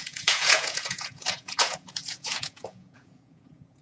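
Trading card pack wrapper and cards being handled by hand: a run of crinkling and rustling lasting about three seconds.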